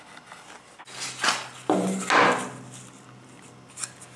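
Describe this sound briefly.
Light knocks and clicks of wood pieces being handled.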